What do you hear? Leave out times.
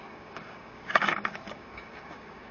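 Kitchen handling sounds: a few sharp clinks and taps of a metal spoon against a plastic bowl as the bowl of bacon and sausage is put down.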